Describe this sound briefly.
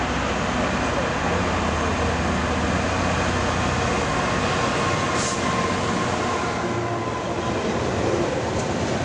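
A Class 66 diesel locomotive hauls a freight train past at close range, its engine and wagon wheels running loud and steady.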